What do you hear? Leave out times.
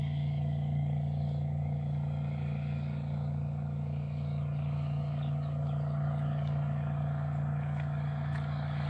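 Steady low drone of a distant engine, growing slowly louder.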